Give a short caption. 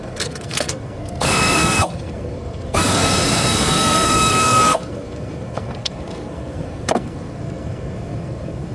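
Cordless electric ratchet running in six short bursts on a camshaft phaser bolt, each a steady high motor whine that starts and stops abruptly.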